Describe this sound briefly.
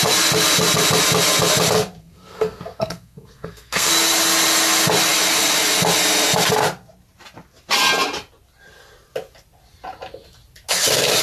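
Cordless drill driving deck screws through a 2x4 leg into the 2x6 frame of a wooden stand.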